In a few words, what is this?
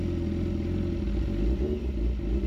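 motorcycle engine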